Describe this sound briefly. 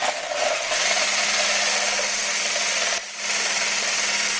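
Electric hand blender with a whisk attachment whipping milk and milkshake powder in a plastic beaker.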